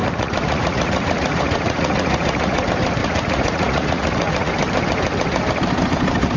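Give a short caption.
Old stationary engines running, with a steady stream of sharp exhaust beats from an open exhaust pipe.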